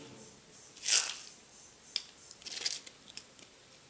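Deep-fried sago (sabudana) sandige crisps crushed in a hand: a crackling crunch about a second in and another near three seconds, with a few small snaps between. The pieces give way easily, a sign they are fried light and crisp.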